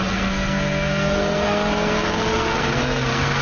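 Sports car engine accelerating hard, its pitch rising steadily through one gear.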